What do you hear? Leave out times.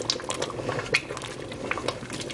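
A wire potato masher pressing through soft cooked beans in a stainless steel Instant Pot liner: repeated metal clinks and scrapes against the pot with wet squelching of the beans as they simmer.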